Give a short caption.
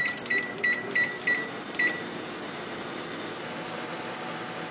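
A countertop cooking appliance in use: a couple of knocks, a quick run of short beeps as its buttons are pressed, a steady hum while it runs.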